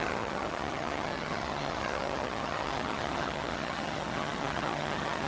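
Steady wash of ocean surf breaking on the beach, with faint voices of people in the background.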